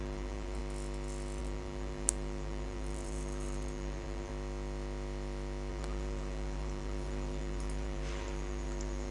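Steady electrical mains hum with a buzz of evenly spaced overtones, picked up in the recording chain, with a single sharp click a little over two seconds in.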